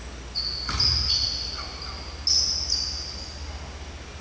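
Basketball bouncing on a hardwood gym floor, two sharp thuds about a second and a half apart, with sneakers squeaking in several short high squeals, over a steady low hum.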